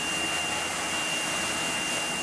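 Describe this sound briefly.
Laube Magnum Force variable-speed pet dryer blowing steadily through its hose nozzle, with a high whine over the rush of air.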